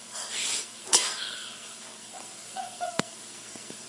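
A toddler's two short breathy bursts of breath and voice, the second sharper and louder, followed by a few brief high-pitched squeaky vocal sounds and a single sharp click.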